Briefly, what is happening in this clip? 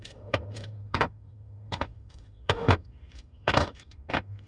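Old metal hand tools (pliers, snips, cutters and a spring balance) being set down one by one on a wooden workbench: about ten sharp metallic clinks and knocks, irregularly spaced.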